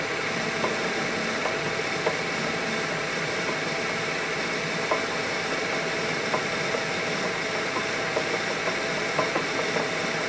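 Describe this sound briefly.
Metal lathe running under power while turning down a small brass valve-guide blank: a steady motor and gear whine with the hiss of the cutting tool and faint ticks of chips.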